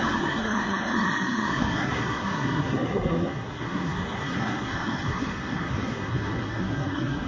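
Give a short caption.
A towed ATV flail mower running.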